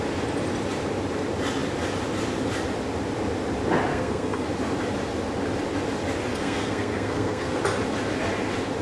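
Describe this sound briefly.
Steady mechanical hum and hiss of a large workshop's ventilation.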